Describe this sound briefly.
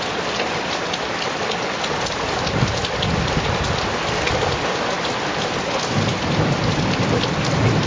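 Hard rain pouring onto brick paving, a swimming pool and patio furniture: a steady, dense hiss full of fine splashing drops.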